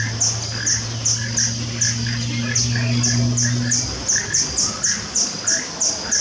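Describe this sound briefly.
Keel-billed toucan calling.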